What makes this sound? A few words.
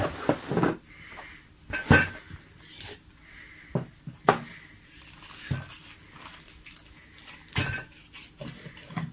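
plastic wrap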